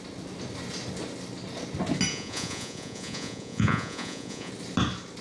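Metal cutlery clinking against a plate: three separate clinks, the first with a brief high ring.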